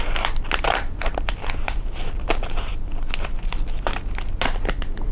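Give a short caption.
Crinkly plastic snack wrapper crackling as it is handled and cut open with scissors.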